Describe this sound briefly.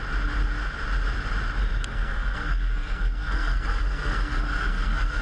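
Motorcycle riding at road speed, heard from a camera mounted on the bike: a steady rush of wind on the microphone over the low drone of the engine.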